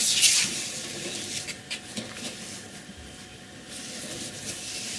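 Flat paintbrush rubbing over paper as acrylic paint is worked into it on the palette: a dry, scratchy swish, strongest in the first second, then fainter, and rising again for the last two seconds.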